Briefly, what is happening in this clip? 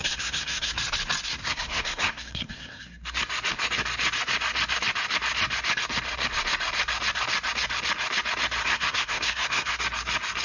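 Rusty steel rod of a VW Beetle emergency brake lever being hand-sanded with abrasive paper to take off surface rust, in fast, even back-and-forth strokes.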